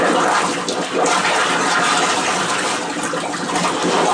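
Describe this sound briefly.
Sewage welling up out of a wall-mounted drinking fountain's drain and running down the wall onto the floor, a steady, uneven splashing of water. The drain has no backflow valve, and a sudden heavy rain is forcing sewage back up through it.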